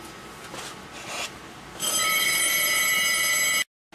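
Telephone ringing: one steady ring of about two seconds, starting about halfway through and cut off abruptly.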